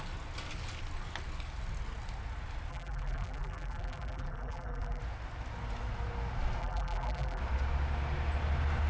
all the mornings of the ... - aug 18 2013 sunday 10:39